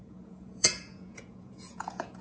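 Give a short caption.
A metal spoon scraping and knocking against a stainless steel mixing bowl while yogurt is spooned onto semolina.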